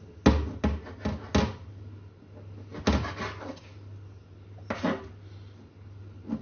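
A few sharp knocks and clunks, about five spread over several seconds, over a steady low hum.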